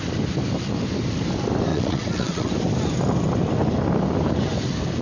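Wind rushing over the microphone of a motorcycle on the move, with engine and road noise underneath; a steady, dense low noise.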